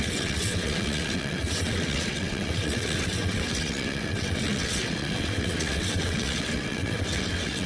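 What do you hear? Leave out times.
Freight train wagons rolling past, their wheels clicking over rail joints in a steady, unbroken run, with faint high steady tones of wheel squeal above the noise.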